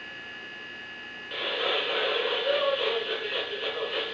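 A steady hiss, then about a second and a half in a tinny, narrow-sounding voice over a radio cuts in suddenly and carries on.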